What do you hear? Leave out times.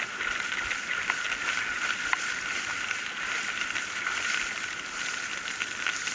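Surf foam washing up over a sandy beach and draining back, a steady rush full of small crackles from the fizzing bubbles, with a steady high whine underneath.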